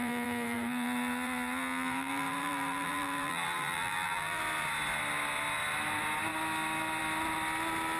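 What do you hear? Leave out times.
Sportbike engine at high revs, heard from a camera mounted on the bike: its pitch climbs under acceleration and sinks under braking, with a few sudden jumps in pitch at gear changes.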